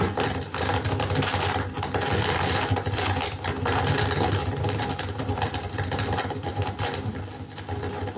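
Stylus riding the lead-in groove of a spinning vinyl record: dense crackle and sharp clicks of surface noise, loudest at first and easing off gradually.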